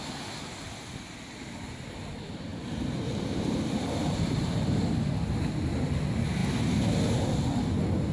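Small waves breaking and washing up a sandy beach, with wind buffeting the microphone; the sound gets louder and heavier in the low range from about three seconds in.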